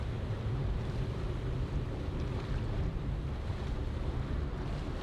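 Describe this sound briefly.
Flybridge motor yacht running at speed through choppy inlet water: a steady low engine drone mixed with the rush of its bow spray, wake and waves.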